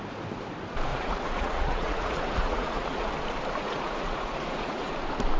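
A fast-running stream rushing over rocks, cutting in suddenly about a second in after a quieter steady hiss. A few short knocks sit over it, the loudest near the end.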